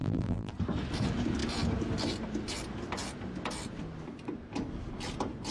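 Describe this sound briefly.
Swivel boat seat being handled on its pedestal post: irregular clicks, knocks and rattles from the seat and its metal mount.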